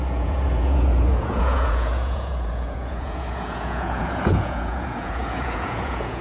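Road traffic passing by, a swelling rush over a steady low rumble. About four and a half seconds in comes a single sharp thud of a car door being shut.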